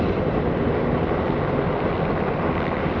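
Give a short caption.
Several military helicopters (UH-60 Black Hawks and a CH-47 Chinook) flying low with slung loads, their rotors and turbine engines running steadily together.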